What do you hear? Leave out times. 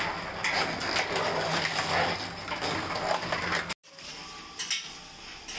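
Wood-pressed ghani oil mill grinding coconut pieces in its steel bowl: a steady machine hum under dense crackling and clinking.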